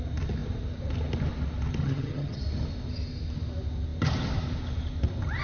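Volleyball play: a sharp smack of the ball being hit about four seconds in, then a smaller thud about a second later, over a steady low hum.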